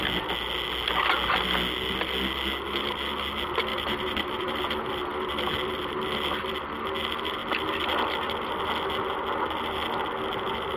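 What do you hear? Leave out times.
Bicycle rolling along an asphalt road: steady tyre and wind noise.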